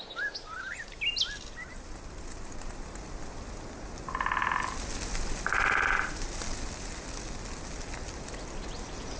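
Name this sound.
frog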